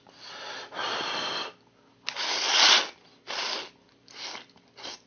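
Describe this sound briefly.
Close-up eating sounds of jjamppong noodles.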